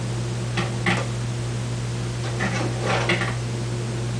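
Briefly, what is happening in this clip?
Scattered light clicks and taps, irregular.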